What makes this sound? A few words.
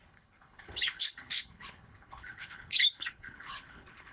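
parrot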